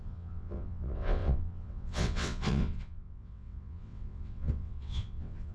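Knocks and clatters from a tool being handled and set down among wooden surfaces, the loudest a quick cluster of three about one and a half seconds in, with a few lighter knocks later. A steady low hum runs underneath.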